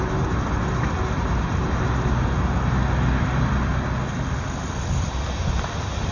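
Steady low rumble of road traffic crossing an overhead bridge, with a grasshopper chirping in one high, buzzing burst of about a second and a half just past the middle.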